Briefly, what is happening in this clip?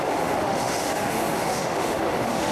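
Long freight train of container wagons running past on the tracks: a steady rolling noise with the clickety-clack of wheels over rail joints.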